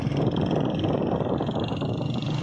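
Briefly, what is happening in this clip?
A motor vehicle's engine running steadily on the road, with tyre and wind noise.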